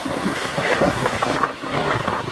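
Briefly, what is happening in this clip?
Strong wind buffeting the microphone over the steady wash of breaking surf, gusting unevenly throughout.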